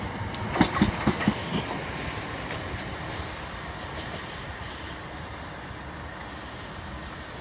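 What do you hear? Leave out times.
A train passing on the line.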